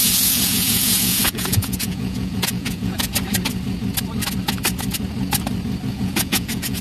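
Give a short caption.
Steady low hum of a running machine under two long bursts of hissing compressed-air spray.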